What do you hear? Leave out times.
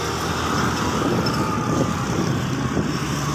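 Motorbike engine running as the bike is ridden along, with road and wind noise.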